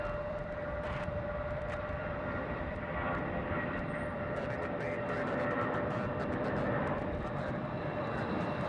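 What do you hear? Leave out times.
Jet airliner engines running loudly.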